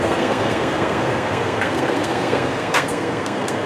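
Steady rushing kitchen noise while a dosa cooks on a hot pan, with a sharp click about three seconds in as eggs are cracked onto the dosa for egg dosa.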